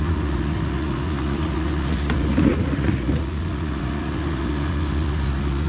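Volvo ECR58D mini excavator's diesel engine running steadily under working load, with a steady hum throughout. About halfway through, a short run of scraping and knocks as the bucket digs into the muddy bank.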